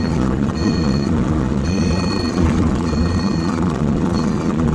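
Diamond DA40 stall warning horn sounding in four short pulses about a second apart during the landing flare, a sign the wing is near the stall just before touchdown, over the steady drone of the engine and propeller inside the cabin.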